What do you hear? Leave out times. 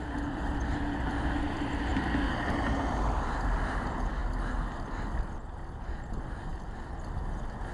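A vehicle in motion.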